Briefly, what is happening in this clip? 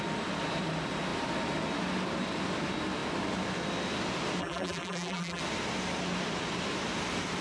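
Shrink-wrap packaging machines (an L-type corner film sealer with its shrink tunnel) running with a steady mechanical whir.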